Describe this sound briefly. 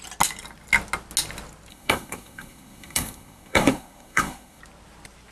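Ice cubes clinking against a glass and liquid being poured over them, in a string of separate clinks and short knocks.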